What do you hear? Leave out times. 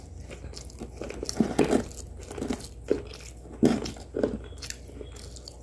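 Close-up biting and chewing of a hard white slate pencil: irregular sharp crunches and crackles.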